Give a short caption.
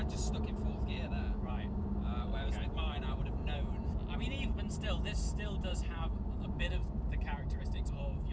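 Porsche 991 GT3 naturally aspirated flat-six with an upgraded exhaust, revved hard under acceleration.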